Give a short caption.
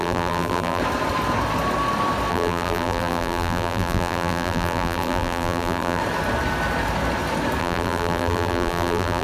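Metal lathe running, spinning a splined hydraulic pump shaft in its chuck.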